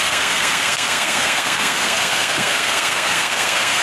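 Heavy rain pouring onto a tiled patio and a fabric patio umbrella, a steady hiss with one faint tick about a second in.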